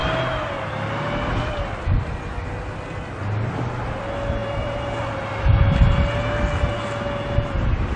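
WZT-2 armoured recovery vehicle, its V12 diesel running as it manoeuvres on sand: a low rumble with a wavering whine over it, the rumble swelling louder about five and a half seconds in.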